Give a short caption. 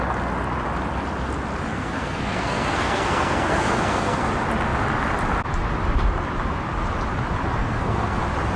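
Car driving, a steady rush of road and wind noise.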